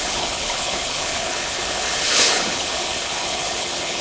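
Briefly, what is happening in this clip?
A steady hiss, with sharp clinks or knocks that ring briefly.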